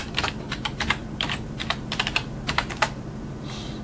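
Computer keyboard typing: a run of quick keystrokes for about three seconds as a password is entered, then a pause and one softer sound near the end.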